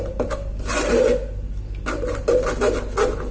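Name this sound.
spoon on strainer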